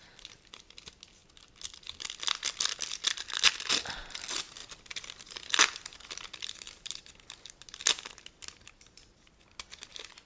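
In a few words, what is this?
foil wrapper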